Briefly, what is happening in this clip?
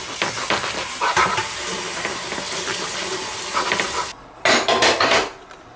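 Serrated bread knife sawing through a crusty baguette on a wooden cutting board.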